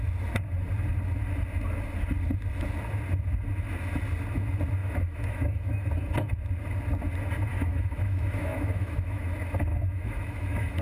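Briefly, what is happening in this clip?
Strong wind buffeting the microphone as a sailboat drives hard through waves, with the rush and splash of water and spray along the heeled hull. A steady low rumble runs throughout.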